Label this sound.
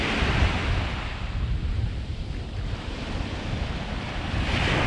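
ocean waves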